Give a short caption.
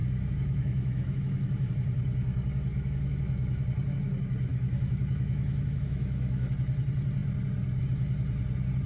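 Aero Commander L-26B's twin piston engines and propellers running at low taxi power, heard from inside the cockpit as a loud, steady low drone with an uneven throb underneath.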